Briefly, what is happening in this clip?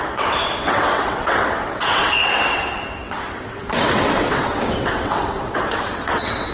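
Table tennis ball clicking off rubber paddles and bouncing on the table in fast back-and-forth rallies, each hit ringing briefly in the hall's echo.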